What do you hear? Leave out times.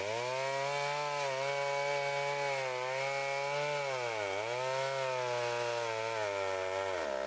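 Two-stroke chainsaw cutting through fallen tree limbs.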